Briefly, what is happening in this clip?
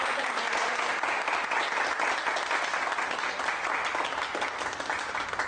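A group of people applauding, with dense steady clapping.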